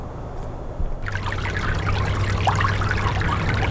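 Water trickling, starting about a second in, over a low steady hum.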